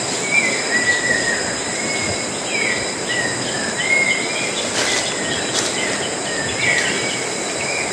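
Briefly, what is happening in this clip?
Rainforest ambience: a steady high-pitched insect drone.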